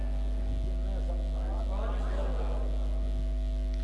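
Steady, low electrical mains hum from the microphone and amplifier chain, with a faint voice in the background.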